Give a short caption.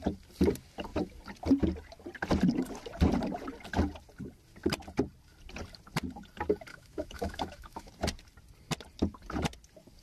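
Water slapping against the hull of a small fishing boat, with irregular knocks and splashes.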